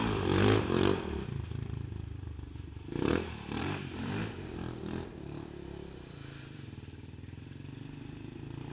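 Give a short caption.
Honda TRX 400 quad's single-cylinder four-stroke engine revving hard as it rides off and passes, fading with distance and swelling again.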